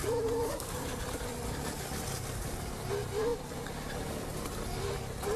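Bomb Moto B2 electric dirt bike being ridden on a dirt trail in power mode 2. A steady rumble of wind and tyres runs throughout, and the electric motor's whine rises and dips in short spells three times.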